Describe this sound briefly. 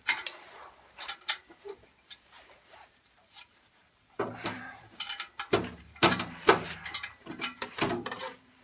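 Irregular bursts of metallic clicking and clanking, with short pauses between them, as the Store 404 tractor's sheet-metal panel and bolts are worked back into place with hand tools.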